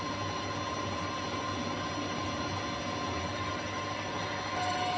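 Manual metal lathe running with its chuck spinning: a steady hum of motor and headstock gears with a thin steady whine. About four and a half seconds in, the sound gets a little louder and a new steady whine comes in.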